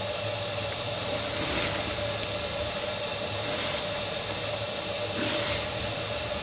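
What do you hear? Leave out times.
Tap water running steadily onto a soapy sponge in a foam-filled sink as the sponge is squeezed and rinsed, giving an even hiss with a few faint squelches.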